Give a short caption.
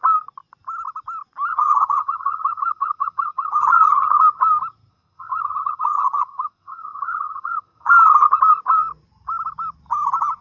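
Zebra dove (local perkutut) singing its rolling, staccato coo, phrase after phrase of quick notes with short pauses between.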